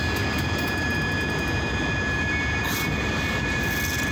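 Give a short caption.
ScotRail Class 385 electric multiple unit standing at the platform, giving a steady hum with several thin, high held whining tones from its electrical equipment.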